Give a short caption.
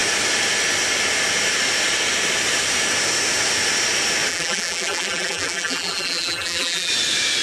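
Hawker Siddeley Nimrod's Rolls-Royce Spey turbofan engines running on a ground run, a loud rush with a high whine.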